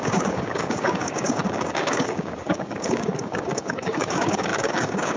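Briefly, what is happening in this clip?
Loud, steady rush of wind and street traffic picked up by a boAt Airdopes 190 earbud microphone, nearly drowning out a man's speech.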